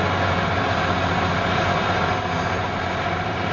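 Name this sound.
excavator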